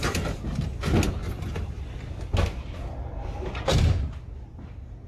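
Knocks and shuffling of a driver getting out of a car, then the driver's door shut with one loud slam about four seconds in, heard from inside the cabin.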